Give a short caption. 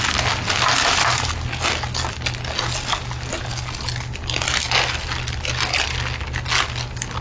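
Plastic candy wrappers crinkling in a bowl of wrapped candy.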